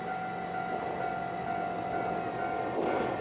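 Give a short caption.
Railway level-crossing warning bell ringing in a steady repeating pattern while a two-car diesel railcar train rolls through.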